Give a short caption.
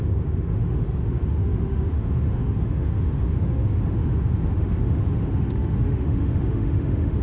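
Inside the cabin of a 2021 Mercedes S-Class cruising at about 165–176 km/h: a loud, steady low rumble of road and running gear, with a faint engine hum over it that dips briefly a couple of times.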